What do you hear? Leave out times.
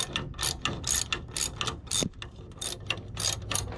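Hand socket ratchet clicking in short, irregular runs as it is worked back and forth on the exhaust downpipe flange bolts.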